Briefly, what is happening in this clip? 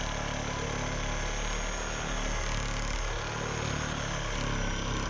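Chicago Electric reciprocating saw running and cutting through a wooden board, with a steady high motor whine.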